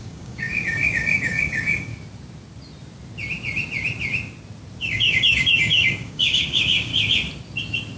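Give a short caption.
Northern mockingbird singing: a long string of varied phrases, each repeated several times in quick succession before switching to a new one.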